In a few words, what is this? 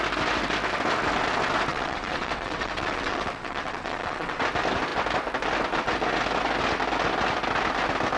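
firecrackers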